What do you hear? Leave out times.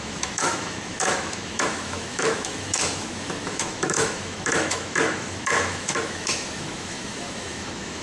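Scissors snipping through plastic mesh netting.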